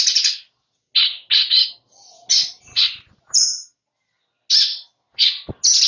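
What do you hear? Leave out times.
Caged male sunbird calling.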